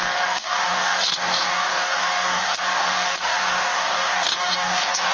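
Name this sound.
machine noise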